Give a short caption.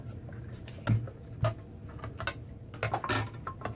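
Clear acrylic cutting plates, a metal die and a small die-cutting machine being handled and set in place: scattered sharp plastic clicks and knocks.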